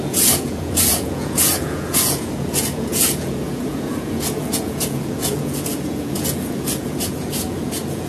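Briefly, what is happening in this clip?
Vegetable peeler scraping down a raw carrot, one stroke after another as peel strips come off.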